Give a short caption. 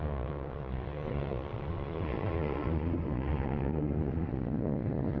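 Distant jet engine noise from an airliner at cruise altitude, heard from the ground.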